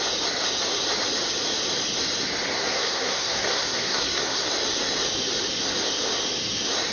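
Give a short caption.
Hose-type pet dryer blowing a steady hiss of air onto a cat's fur.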